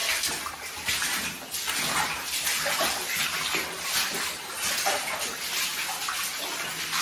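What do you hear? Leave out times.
Rubber boots splashing and sloshing through shallow water on a mine tunnel floor.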